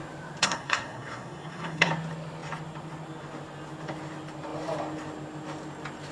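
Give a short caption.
Small steel nuts clicking and tapping against the threaded studs and metal flange plate of an electric water heater's heating-element mount as they are fitted by hand: scattered sharp clicks.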